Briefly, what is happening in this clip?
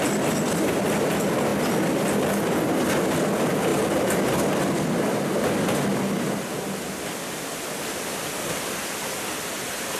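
Hakone Tozan Railway electric railcars rolling across a short bridge, a loud rumble of wheels and clatter over the rail joints.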